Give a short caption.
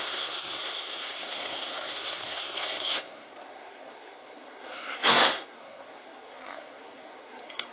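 Electric arc welding on the steel tubes of a motorcycle rear frame.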